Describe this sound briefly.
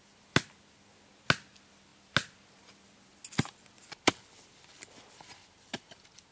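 Hoe blade striking dry, root-filled earth again and again, chopping through roots.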